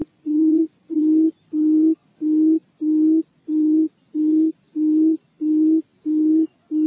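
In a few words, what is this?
buttonquail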